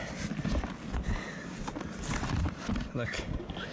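Handling noise of a hard-shell laptop sleeve being gripped and lifted out of a plastic hard case: a string of irregular knocks and rubbing as it shifts against the case.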